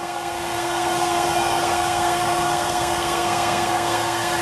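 A small electric air pump running at a steady pitch: a motor whine over a rush of air, growing louder over the first second.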